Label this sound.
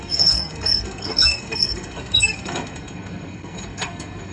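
tractor parts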